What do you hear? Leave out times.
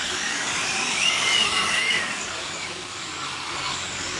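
Electric 1:8-scale RC GT cars racing past, their motors whining high and rising and falling in pitch as they accelerate and brake, over a hiss of tyres on wet asphalt.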